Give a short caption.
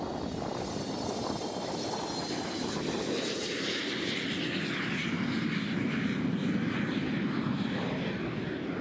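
Small corporate airplane taking off and passing.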